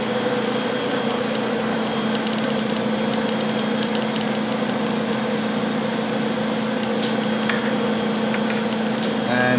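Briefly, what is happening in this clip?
Steady machine hum with a low, even drone from the EVG 520IS semi-automatic wafer bonder and its support equipment running idle while the bonded wafers cool, with a few faint ticks.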